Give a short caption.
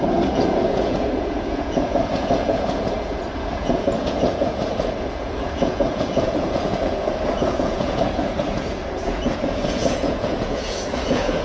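Russian Railways passenger coaches rolling past, with a steady rumble and the wheels clacking over the rail joints in a repeating rhythm.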